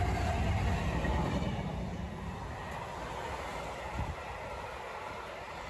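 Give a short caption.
Diesel-hauled freight train passing close at speed.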